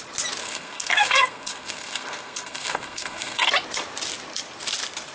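Kitchen knife topping small carrots on a wooden chopping board: a run of sharp clicks and taps as the blade cuts through and hits the board. Two short, high, wavering squeals come about half a second in and again about three seconds in.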